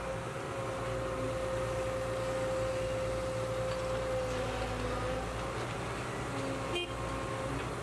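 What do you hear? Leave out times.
Caterpillar 312C hydraulic excavator's diesel engine running steadily under load as it digs and swings a bucket of soil over a dump truck.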